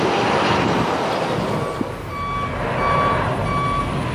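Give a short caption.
CFM56 turbofan engines of Boeing 737-800 airliners on low final approach, a loud, dense jet rush.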